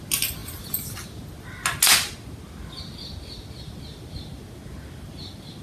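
A few brief scrapes as a long ruler is shifted on cloth, then one sharp clack about one and a half seconds in as it is put down on the hard floor.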